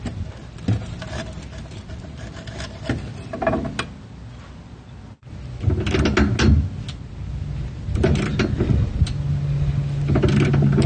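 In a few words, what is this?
ratchet wrench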